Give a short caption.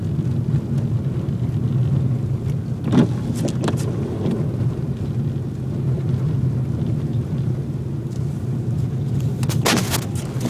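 Volkswagen Jetta driving through snow: a steady low engine and road drone, broken by a few short, sharp knocks.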